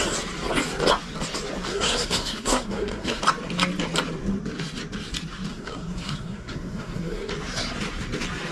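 Close-up eating sounds of rice and chicken curry eaten by hand: irregular chewing, smacking and small clicks and crackles.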